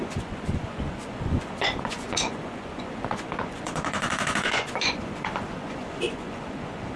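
Wooden chair-frame pieces being handled and set down on a concrete floor: scattered knocks and clicks, with a fast rattle of clicks lasting about a second around three and a half seconds in.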